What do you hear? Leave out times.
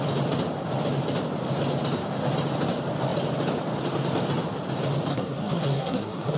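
Toy model freight train of container flatcars rolling past on plastic sectional track: a steady running noise of the wheels, with clicking as they cross the track joints.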